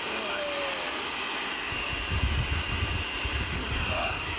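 Heavy-duty handheld hair dryer running steadily, a loud rush of air with a thin high whine, blowing heat onto vinyl wrap to soften its adhesive as it is peeled off a car bonnet. A low rumble joins from about two seconds in until near the end.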